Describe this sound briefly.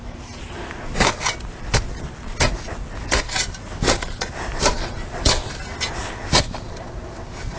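Shovel blade being driven and scraped into mulch-covered soil while digging holes.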